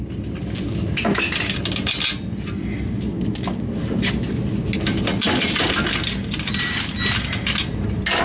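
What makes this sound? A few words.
impact wrench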